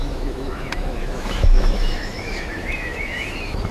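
Birds chirping and warbling over open-air background noise, with a single dull low thump a little under two seconds in.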